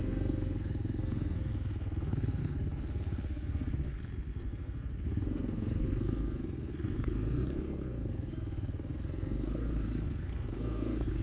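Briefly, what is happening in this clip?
Chinese enduro motorcycle engine running under way, its revs rising and falling as it is ridden.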